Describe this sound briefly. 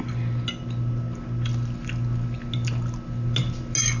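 Metal forks clinking and scraping on plates as two people eat.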